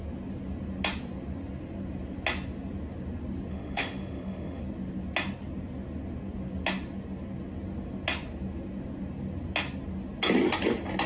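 Mechanical wind-up metronome ticking slowly, one sharp tick about every one and a half seconds. Near the end a short flurry of louder knocks and clatter.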